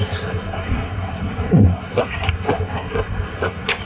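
Soft chewing and mouth clicks of someone eating by hand over a low steady background hum, with one short, falling, grunt-like voice sound a little under two seconds in.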